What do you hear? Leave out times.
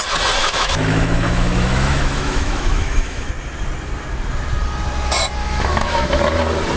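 Opel Corsa engine catching after cranking and running on.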